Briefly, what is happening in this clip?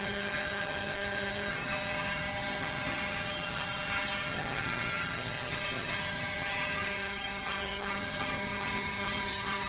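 CNC router spindle running at speed while its bit routes through an MDF sheet.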